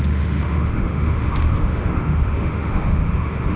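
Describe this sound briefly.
Steady low rumble of wind buffeting the camera's microphone out on open water.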